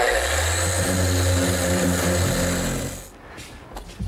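Random orbit sander running steadily on pine, sanding joints smooth and flush: a steady motor hum with a hiss of sandpaper on wood. It starts abruptly just after the start and winds down about three seconds in.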